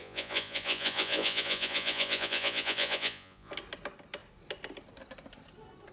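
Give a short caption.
Clutch plates in a 4L60E forward input drum rattling against the drum's splines as they are jiggled by hand to seat the pack. Scattered light metallic clicks.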